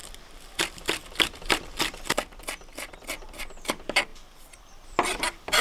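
Kitchen knife slicing spring onion on a plastic cutting board: quick, regular chopping strokes, about three a second, with a short pause about four seconds in.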